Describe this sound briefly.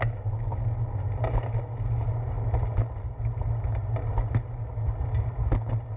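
Wind rumble and rolling road noise on a handlebar-mounted GoPro Hero 4 riding on a moving bicycle.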